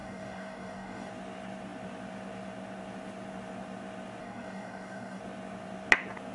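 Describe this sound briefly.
A metal spoon clinks sharply against a ceramic bowl now and then as food is mixed in it. Under the clinks runs a steady electrical hum.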